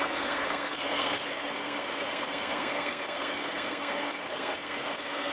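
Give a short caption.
Electric hand mixer running steadily on medium speed, its twin beaters whipping instant coffee, sugar and hot water in a glass bowl.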